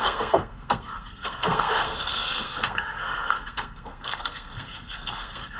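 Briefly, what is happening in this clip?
Rustling and scraping from hands handling the LEGO set's packaging, in a run of short noisy swells with a few sharp clicks.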